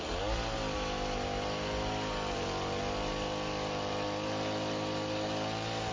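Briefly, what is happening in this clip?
Gasoline chainsaw running at high revs as it cuts through a timber beam.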